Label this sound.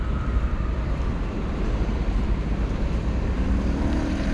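traffic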